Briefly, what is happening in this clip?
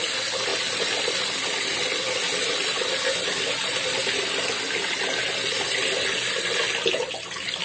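Kitchen tap running into a pot of rice in a stainless steel sink while a hand swishes and rubs the grains to wash them.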